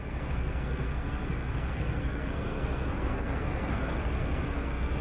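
Heavy diesel engine running steadily, a continuous low rumble with a haze of mechanical noise over it.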